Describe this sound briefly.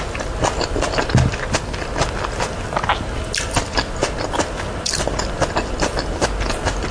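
Close-up eating sounds.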